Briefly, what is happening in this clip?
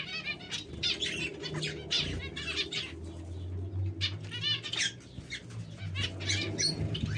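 Aviary finches, including zebra finches, calling with many short chirps amid fluttering wings, over a low steady hum.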